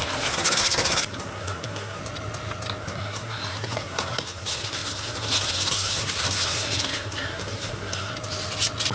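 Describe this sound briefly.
Lathe castings being scoured by hand to clean off light surface rust.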